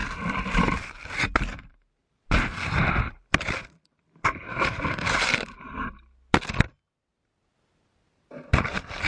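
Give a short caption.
Close scraping and knocking as an elephant's trunk and feet push, kick and flip a GoPro camera over dry sandy ground, in five bursts with short silent pauses between.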